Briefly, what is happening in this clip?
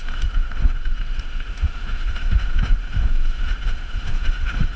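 Mountain bike descending a dirt trail, heard from a camera on the rider: a constant rumble of tyres and wind buffeting the microphone, with knocks and rattles over bumps and a steady buzz underneath.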